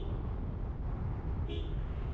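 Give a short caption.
Steady road and wind rumble of a vehicle on the move, with three short vehicle-horn toots.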